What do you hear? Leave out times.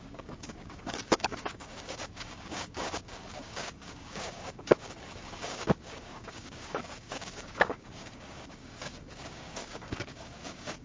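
Paintbrush swishing as primer is brushed onto a textured wall, with scattered sharp clicks and knocks from handling the brush, paint cup and ladder.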